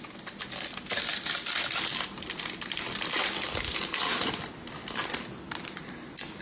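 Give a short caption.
The wrapper of a trading-card pack being torn open and crinkled.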